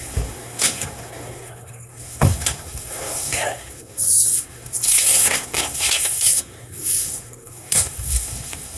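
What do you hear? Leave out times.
Handling noise.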